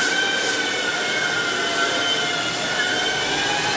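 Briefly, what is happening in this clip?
Several electric long-handled wall sanders with dust-extraction hoses running together on wall putty: a steady rushing hiss with a few motor whines whose pitches drift slowly up and down and cross one another.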